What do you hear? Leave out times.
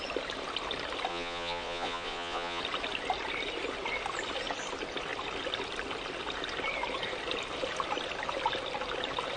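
Steady running water, a continuous trickling, stream-like rush with no breaks.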